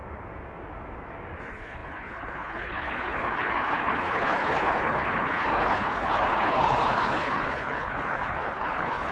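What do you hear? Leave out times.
Jet noise from a Boeing 747-400's four turbofan engines at takeoff thrust.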